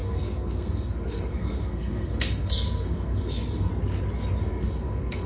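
Steady low hum, with small birds chirping a few times and a couple of sharp clicks of needle-nose pliers working a wrist pin retainer clip into the piston.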